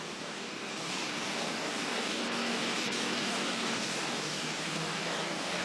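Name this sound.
ambulance engine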